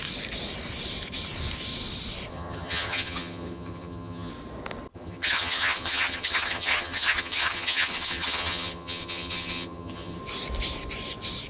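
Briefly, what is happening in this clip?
Aerosol spray-paint can hissing in long, steady sprays.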